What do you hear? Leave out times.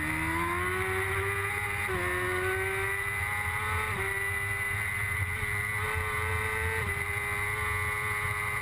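BMW S1000RR inline-four engine at racing speed, heard from onboard with a rushing wind noise.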